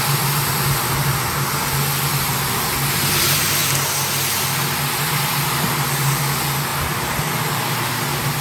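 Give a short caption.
Single-disc rotary floor machine running steadily, its brush scrubbing shampoo foam into a rug: a steady motor hum under the hiss of bristles working through the wet foam.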